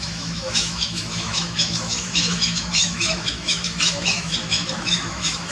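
A rapid series of short, high animal chirps or squeaks, several a second, starting about half a second in and running until near the end.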